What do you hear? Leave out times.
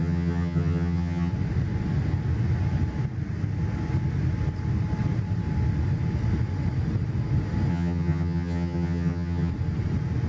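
Boeing 787 Dreamliner cabin noise at a window seat beside the engine, heard during the low descent towards landing. It is a steady, deep roar of engine and airflow with a faint steady hum on top.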